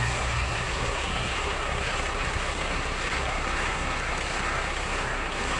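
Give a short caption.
Truck engine idling steadily.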